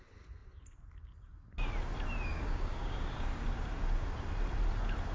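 Outdoor ambience with a few faint bird chirps, then near the end a single sharp crack of a pellet rifle firing.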